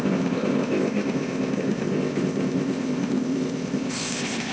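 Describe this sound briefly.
Steady engine and road noise of a car heard from inside its cabin while driving.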